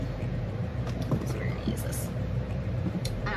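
A steady low hum runs underneath, with a single sharp click about a second in; a spoken word begins near the end.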